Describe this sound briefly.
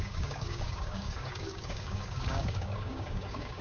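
Water pouring from a pipe into a full fish tank, splashing and bubbling steadily.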